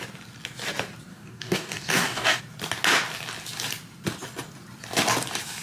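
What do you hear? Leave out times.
Hands opening a mail-order box and rummaging through its packaging: irregular crinkling, tearing and scraping, with sharp knocks here and there.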